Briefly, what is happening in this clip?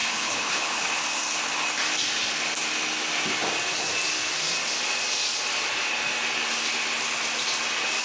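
A shower running in a bathtub: a steady hiss of water spray with a low, even hum beneath it.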